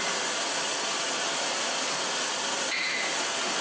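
Oxy-acetylene rosebud heating torch burning with a steady hiss.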